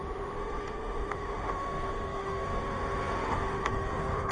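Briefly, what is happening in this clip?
A motorcycle runs along a wet street in rain.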